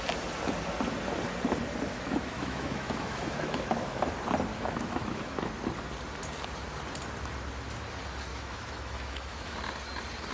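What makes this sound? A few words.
freight train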